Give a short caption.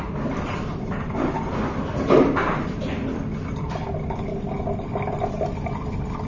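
Handling of a plastic graduated cylinder on a lab bench: light rubbing and knocks.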